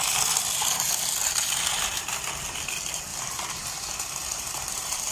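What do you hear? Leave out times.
Matchbox infrared remote-control toy car driving across rough concrete: its small electric motor and plastic gears whir steadily.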